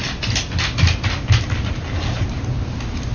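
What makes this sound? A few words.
dog claws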